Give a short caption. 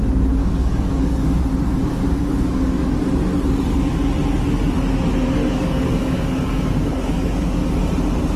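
Cruise boat's engine running with a steady deep drone and hum.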